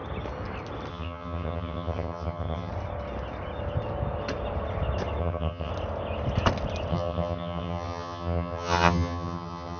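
Low rumble of wind and handling on a phone microphone as the car is walked around, with a faint steady hum through the middle. About eight and a half seconds in comes a sharp clunk as the Honda Insight's trunk lid unlatches and opens.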